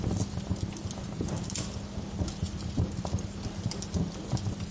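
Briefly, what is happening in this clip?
Fire crackling in a fireplace: a faint, dense low crackle with occasional sharper pops.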